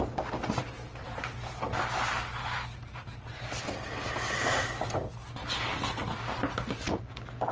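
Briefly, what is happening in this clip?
Pages of a large printed booklet being turned and handled: paper rustling and sliding in repeated short bursts, with occasional sharp flicks.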